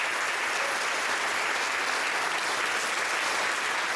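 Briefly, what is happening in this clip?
Audience applause, breaking out at once and continuing steadily.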